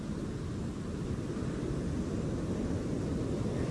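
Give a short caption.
Steady roar of breaking surf on a sandy beach, mixed with wind buffeting the microphone, with waves washing up the sand now and then.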